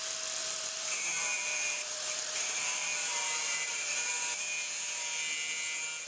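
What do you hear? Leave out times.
Makita angle grinder with an abrasive cutoff wheel cutting through 1075 high-carbon steel, a hissing grind over the motor's steady whine.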